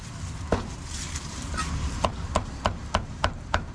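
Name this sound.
cleaver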